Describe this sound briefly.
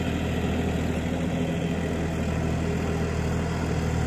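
John Deere 5305 tractor's diesel engine running steadily under load, driving a rotavator through wet paddy mud.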